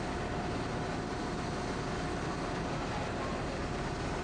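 Steady drone of a docked car ferry's machinery: an even rumble with a thin, constant whine on one note.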